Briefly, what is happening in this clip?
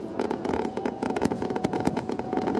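Aerial firework shells bursting in a dense, rapid barrage: a continuous rolling series of bangs and crackles with no gaps.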